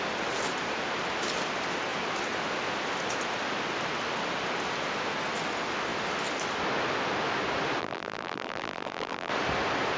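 Steady rush of a glacial meltwater river, an even hiss of flowing water that gets slightly louder about two-thirds of the way in. A few faint high clicks sound over it.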